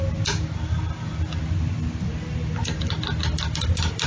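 Tip of a magnetic screwdriver tapping the glass face of a magnetic flow meter's display, keying the NO button to step a digit up: one sharp click about half a second in, then a quick run of light clicks, about five or six a second, from about three seconds in.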